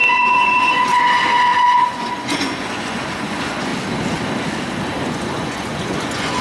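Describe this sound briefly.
Vintage Geneva tram, motor car Be 4/4 67 with trailer Bi 363, rolling slowly through a very tight curve, its steel wheels squealing on the rails as they grind round the sharp bend.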